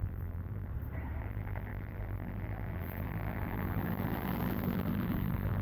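Road traffic: vehicle engines running at a low steady rumble, with an oncoming pickup truck approaching and its engine and tyre noise growing louder over the last few seconds.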